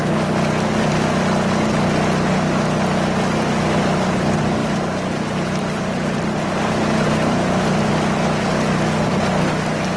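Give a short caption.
Small outboard motor running steadily, a continuous engine hum over wind and water noise.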